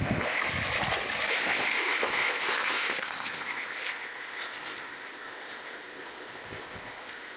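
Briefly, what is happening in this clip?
Steady rush of a shallow, stony river.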